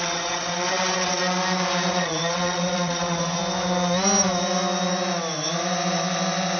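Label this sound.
motor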